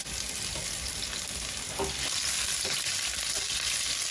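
Diced onions sizzling in hot oil in a stainless steel frying pan while being stirred with a spatula. The sizzle grows louder about halfway through, with a few light clicks of the spatula against the pan.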